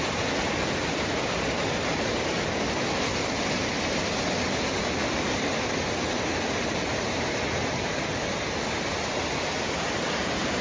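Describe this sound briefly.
Ocean surf breaking on a sandy beach, heard as a steady, even roar with no single wave standing out.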